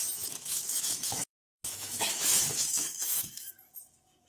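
Plastic wrap crinkling and polystyrene foam packing rubbing as a packed appliance is worked out of its cardboard box. The noise comes in two loud stretches, broken by a brief dead gap about one and a half seconds in, and dies down near the end.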